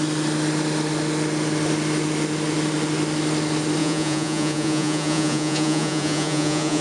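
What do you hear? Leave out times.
Woodworking spindle moulder running steadily, its motor and spinning cutter block giving a constant machine hum with hiss.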